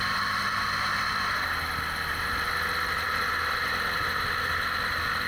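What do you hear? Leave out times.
Ultralight airplane's piston engine and propeller running at taxi power, a steady drone.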